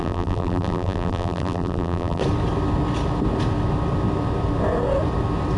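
Steady low room hum with a few faint clicks, and a short, faint cat mew about four and a half seconds in.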